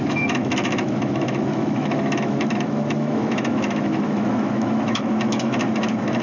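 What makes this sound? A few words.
police siren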